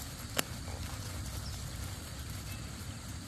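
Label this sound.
chicken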